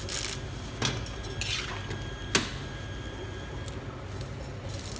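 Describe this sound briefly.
A spatula tossing and scraping noodles around a wok, with a few short scrapes and clacks.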